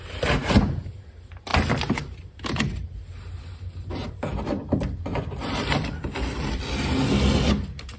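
Irregular scraping and rubbing with a few sharper knocks, as a backing piece is worked and peeled off a partly cured fiberglass patch by hand.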